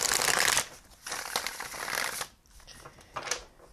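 A deck of tarot cards being shuffled by hand: a loud burst of shuffling in the first second, then a quieter stretch of shuffling for about another second, with a faint flick of cards near the end.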